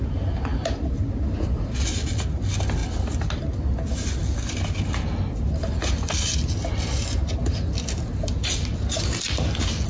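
Nitrile-gloved hands working rubber O-rings onto an oil filter canister cap with a small pick tool: soft rubbing and rustling with scattered light clicks, over a steady low hum.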